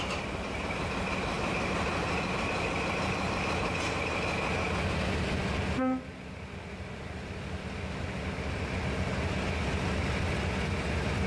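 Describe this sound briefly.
Diesel locomotive engines running: first the engine of the prototype HST power car 41001 working hard, with a steady high whine over a deep rumble.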